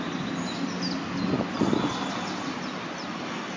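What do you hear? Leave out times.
Outdoor railway-platform ambience.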